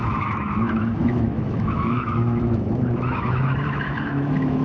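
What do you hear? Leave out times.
Rally car's engine revving hard and dropping back as it is driven through tight turns.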